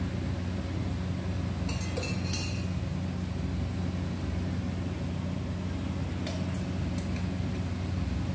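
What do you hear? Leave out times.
Steady low machine hum.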